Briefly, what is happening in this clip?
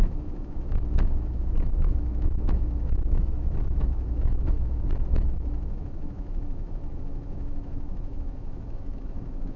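A truck driving along a highway, heard from inside the cab: a steady, loud low rumble of engine and road noise with a faint drifting hum.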